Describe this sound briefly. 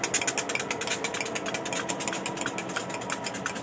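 Former LIRR MP15AC and GP38 diesel-electric locomotives idling together, their EMD two-stroke diesels making a rhythmic clatter.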